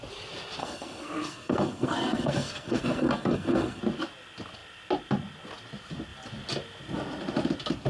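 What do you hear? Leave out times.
Irregular knocks, clunks and rattles of metal seat-base parts and tools being handled while a driver's seat is fitted, coming in short clusters.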